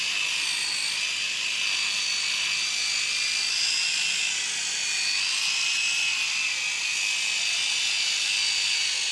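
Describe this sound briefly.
Electric rotary polisher running steadily with a high whine, its foam pad buffing rubbing compound into a car's painted bumper to take off paint transferred from a scrape.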